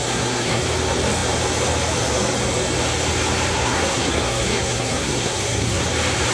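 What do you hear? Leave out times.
Corded electric dog grooming clippers with a #4 blade running steadily as they clip through a Labradoodle's curly coat, a constant motor hum.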